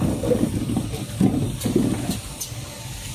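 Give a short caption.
Bottle-washing production line running: a steady hiss of compressed air with irregular clacks and knocks from the jars and machinery.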